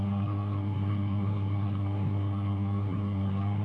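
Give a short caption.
2003 Dodge Ram's 5.9-litre Cummins inline-six turbo-diesel idling steadily, heard from inside the cab, shortly after a cold start at about −16 °C with no block heater.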